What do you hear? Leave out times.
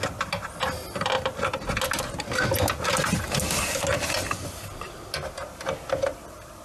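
Irregular small clicks, taps and knocks of hands refitting a massage chair's main circuit board, plugging its plastic connectors back in, over a faint steady hum.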